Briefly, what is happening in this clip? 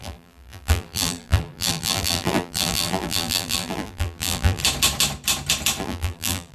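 Olympia SM2 manual portable typewriter being typed on: quick runs of key strikes, type bars snapping against the platen, broken by short pauses.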